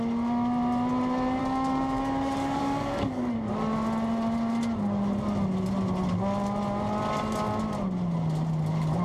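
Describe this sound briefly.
Honda Civic Type R rally car's four-cylinder engine heard from inside the cabin, held at high revs, its pitch dropping and climbing again and again as the driver lifts, brakes and shifts through the bends, over steady road and tyre noise.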